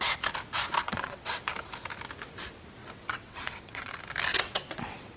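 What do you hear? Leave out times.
Scissors cutting through paper: a run of short, irregular snips, some in quick clusters.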